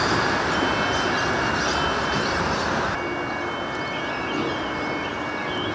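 Electric train of Adelaide Metro's 4000 series running past on the line, a steady rumble of wheels on rail that slowly eases as it moves off. About three seconds in the sound cuts to a slightly quieter steady rumble with a few faint high chirps.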